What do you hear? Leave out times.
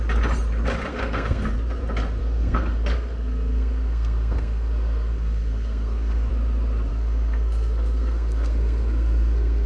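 Hyundai R170W wheel excavator's diesel engine running steadily under load as it digs and swings.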